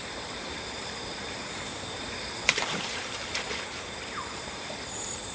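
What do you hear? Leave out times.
Rainforest ambience: insects keep up steady high-pitched buzzing and trilling.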